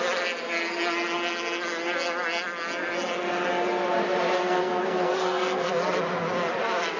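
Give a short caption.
Formula 350 racing boats' two-stroke outboard engines running at high revs, several at once, their pitch rising and falling as they pass and turn.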